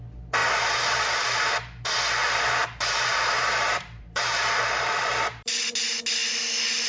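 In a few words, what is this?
airbrush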